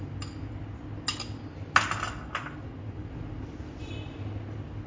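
Metal spoon clinking against glass bowls as melted ghee is scraped into flour: about four sharp clinks in the first two and a half seconds, the loudest about two seconds in.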